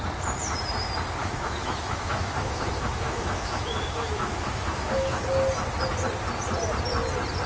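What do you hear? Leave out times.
A Stanier 8F 2-8-0 steam locomotive hauling a train of loose-coupled mineral wagons as it approaches, running steadily with the wheels and wagons rattling on the track. Birds chirp throughout.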